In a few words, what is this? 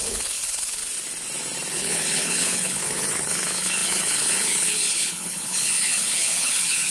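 angle grinder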